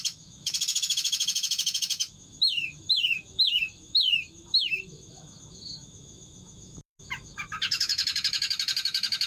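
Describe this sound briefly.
Long-tailed shrike (cendet) singing. It gives a run of about six quick, falling whistled notes.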